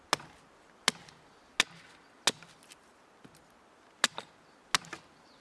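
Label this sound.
hatchet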